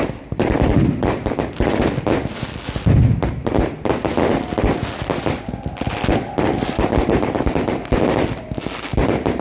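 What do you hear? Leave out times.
Fireworks going off in rapid succession.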